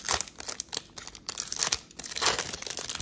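Plastic trading-card pack wrapper crinkling and tearing as it is handled and opened by hand: a run of irregular crackles, busiest in the second half.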